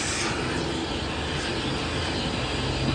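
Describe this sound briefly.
Shop vac running steadily, its hose nozzle sucking along car floor carpet. The tone of the suction shifts several times.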